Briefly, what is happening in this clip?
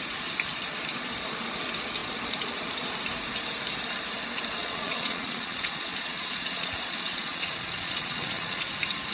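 Water pouring over a gas grill and running off it in many streams, splattering and dripping onto the ground: a steady, even hiss like rain, with a faint knock now and then.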